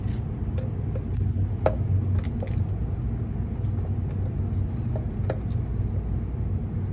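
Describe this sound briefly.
Scattered small metal clicks and clinks of a hand screwdriver backing out screws from an Aruba access point's pre-installed mounting bracket, with the loose screws and bracket handled on a tabletop.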